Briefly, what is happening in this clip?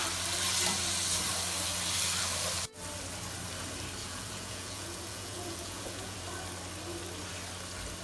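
Sliced onions and tomatoes sizzling as they fry in oil in an aluminium pot, stirred with a spatula, with sharp clicks now and then.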